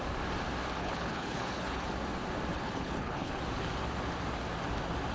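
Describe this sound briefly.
Vehicles driving along a paved road: steady tyre and engine noise at cruising speed.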